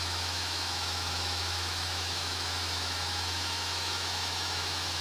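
Renault Mégane 1.6-litre 16-valve petrol engine idling steadily, held at a raised cold idle on the choke until it warms up.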